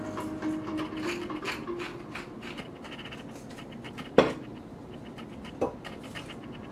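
Hand-twisted pepper grinder crunching in short scratchy bursts, then a sharp, loud knock as it is set down on the counter, and a lighter knock about a second and a half later.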